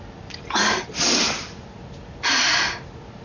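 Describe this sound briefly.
A young woman breathing heavily and shakily: about seven loud breaths or sighs, several in quick pairs, with short quiet gaps between them.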